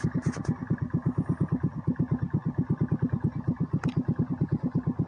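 Motorcycle engine idling at a standstill, an even throb of about ten beats a second.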